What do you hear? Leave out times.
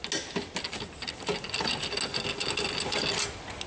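A screwdriver turning screws out of a laser printer's sheet-metal rear panel: stretches of scraping, clicking and squeaking as each screw is backed out, with quiet gaps between screws.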